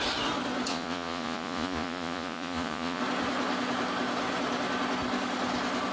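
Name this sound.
hand tools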